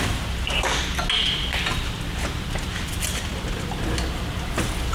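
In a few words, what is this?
hand tools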